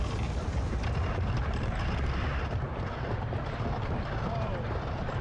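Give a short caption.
The 1902 wooden side-friction roller coaster Leap the Dips running down its first drop and through curves, its train making a steady rumbling noise on the wooden track.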